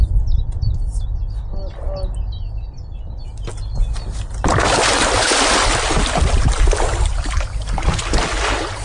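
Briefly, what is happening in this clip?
A rider landing on an inflatable stand-up paddleboard on the water from a running jump.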